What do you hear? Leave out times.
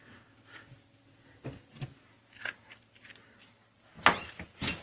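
Handling noise.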